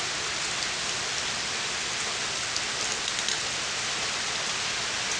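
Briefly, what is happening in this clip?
Steady rain falling on wet bark mulch and plants, a constant hiss with scattered drop ticks.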